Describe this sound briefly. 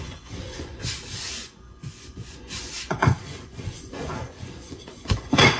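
Kitchen work: utensils and dishes knocking and scraping.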